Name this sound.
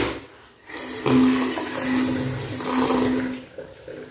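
water tap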